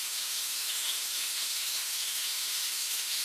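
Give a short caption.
Two whole sarpunti fish shallow-frying in hot oil in a pan: a steady high sizzle with fine crackling throughout.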